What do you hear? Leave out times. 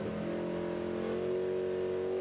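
Pickup truck engine pulling a weight-transfer sled under full load.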